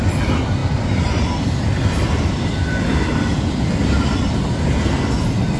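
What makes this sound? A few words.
freight train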